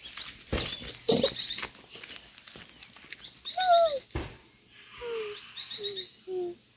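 Dog whining: one long falling whine about four seconds in, then a run of short whimpers about twice a second, with birds chirping around it. A few soft knocks come in the first two seconds.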